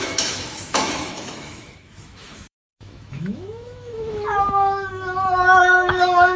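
A cat's long drawn-out meow, rising at the start and then held level for about three seconds, in the second half. Before it comes a quick run of sharp taps.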